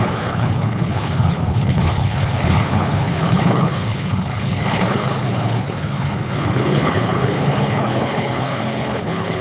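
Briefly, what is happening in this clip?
Several demolition derby trucks' engines running loud together, with engines repeatedly revved up and back down.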